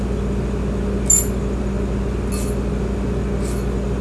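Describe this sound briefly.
Plastic food container and its snap-on lid being handled on a tiled counter.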